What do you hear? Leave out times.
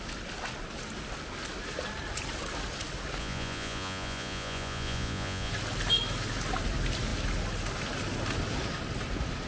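Heavy rain falling on a city street, a steady hiss of water, with the low rumble of motor traffic and wind noise on the microphone.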